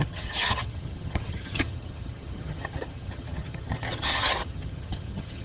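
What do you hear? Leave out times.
Paper postcards sliding against one another as they are leafed off a stack one at a time.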